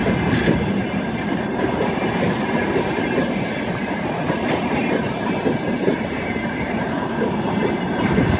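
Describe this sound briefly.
Train of empty freight wagons rolling past close by: a steady rumble and clatter of steel wheels on the rails, with scattered sharp clicks.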